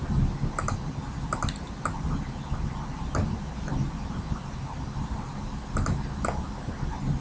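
Scattered sharp computer mouse clicks, several in quick pairs, over a faint low hum.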